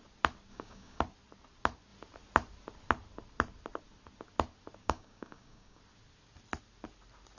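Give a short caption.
The seal of a new phone box being picked at and torn off by hand.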